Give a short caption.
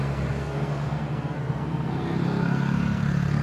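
Cargo truck engine running as the truck comes through the bend close by.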